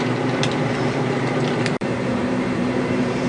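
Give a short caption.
HO scale model diesel switcher locomotive running on the layout with hopper cars: a steady, even electric hum.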